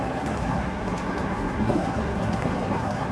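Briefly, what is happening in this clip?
Steady hum of onboard equipment over a constant rushing noise inside a JR Central 211 series 5000-subseries electric train car, its pitch unchanging throughout.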